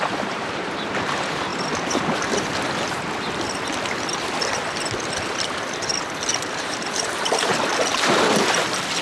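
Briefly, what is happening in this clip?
Klickitat River current rushing steadily around a drift boat.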